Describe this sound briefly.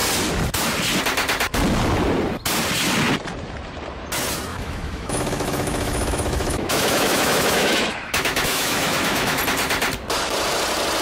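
Loud machine-gun fire in bursts, broken by short pauses.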